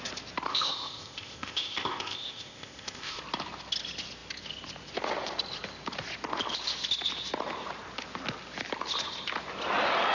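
Tennis rally: racket strings striking the ball and the ball bouncing on the hard court, one sharp crack every half second to second, with short high squeaks of tennis shoes on the court between shots.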